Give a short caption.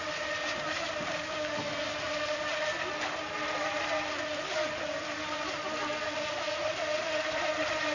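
Several radio-controlled electric racing boats running at speed in tight circles, their motors a steady high whine of overlapping pitches that waver as the boats turn, over a steady hiss.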